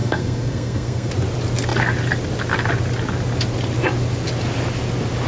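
Liquid being poured from a small metal measuring cup into a plastic bottle: faint scattered clicks and crackles over a steady low hum.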